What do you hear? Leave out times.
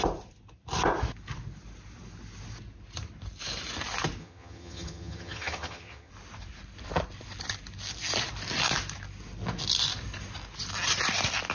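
Knife chopping food on a cutting board.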